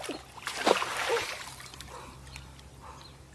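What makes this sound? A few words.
water splashing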